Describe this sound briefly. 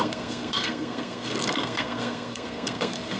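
Stainless-steel pans and utensils clinking and clattering.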